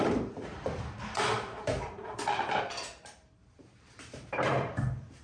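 Metal kitchen utensils and pots clanking and clattering as they are picked up from a dish rack and set down, a series of separate knocks with the loudest about a second in and near the end.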